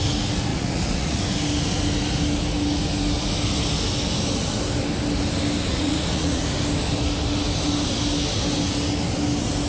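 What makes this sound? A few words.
spray gun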